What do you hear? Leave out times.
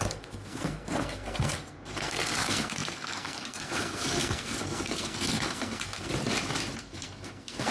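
Cardboard box being torn open and crumpled brown packing paper rustling and crinkling as it is pulled out, with many sharp crackles and snaps.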